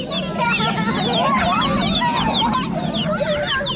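Domestic chicks peeping continuously, many short high falling cheeps overlapping one another.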